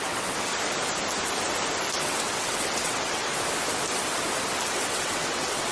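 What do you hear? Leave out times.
Steady rain: an even hiss of falling rain, with a few faint drop ticks.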